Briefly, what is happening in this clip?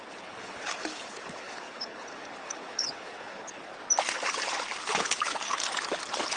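Mountain river running steadily.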